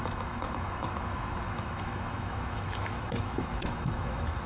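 Small sharp clicks and knocks of hand tools and hardware being handled: a few faint ticks, then a handful of louder clicks from about three seconds in, over a low steady hum.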